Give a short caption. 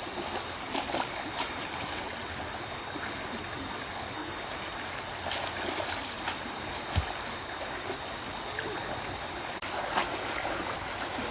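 Outdoor ambience of steady water-like noise, as of a stream, under a continuous high-pitched whine.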